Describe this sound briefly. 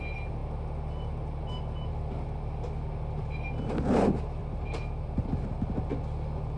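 Cabin sound of a MAN A95 Euro 5 double-decker bus under way.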